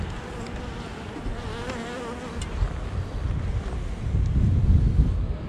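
Honeybees buzzing around an open hive, with one bee's wavering hum standing out close by in the first half, over a low rumble of wind on the microphone that swells toward the end.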